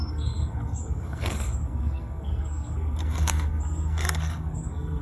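A steady low hum with faint bird chirps, and a few short rustles as the sneaker is handled close to the microphone.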